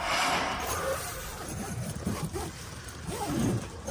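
Rustling and handling noise of someone climbing into a nylon dome tent, loudest about half a second in, then softer shuffling.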